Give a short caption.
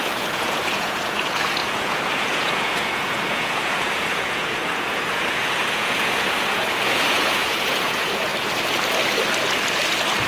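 Steady rushing, water-like noise with a faint low hum from a high-speed catamaran ferry manoeuvring slowly to berth, heard from across the harbour. The noise eases a little as it goes on.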